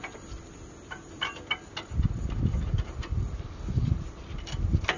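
Old rear brake pads being worked out of the caliper bracket by hand: a series of light metallic clicks and scrapes with a few low knocks, over a steady high-pitched insect chorus.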